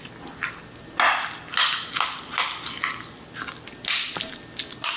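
A metal spoon stirring a thick, wet marinade in a ceramic bowl. The spoon clinks sharply against the bowl about six times at an uneven pace, with soft squelching of the mixture in between.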